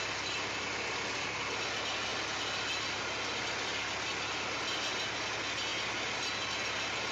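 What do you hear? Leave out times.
John Deere 4020's six-cylinder engine running steadily, pulling and driving a New Holland 243 small square baler that is working and baling hay.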